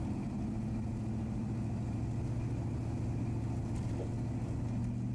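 1966 Dodge Dart GT heard from inside the cabin while driving at highway speed: a steady engine drone with road rumble beneath it. The engine note shifts slightly about four and a half seconds in.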